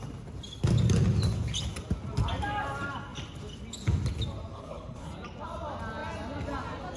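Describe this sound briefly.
Dodgeballs thudding during play on a gym court.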